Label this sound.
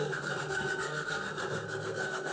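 saw and sandpaper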